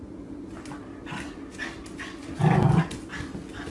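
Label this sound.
dog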